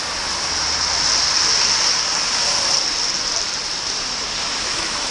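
Traffic passing on a wet multi-lane road: a steady hiss of car tyres on wet asphalt, swelling a little as cars go by about a second in.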